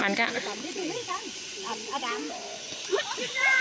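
Women's voices talking and calling out to one another in bursts, with one held high-pitched call near the end.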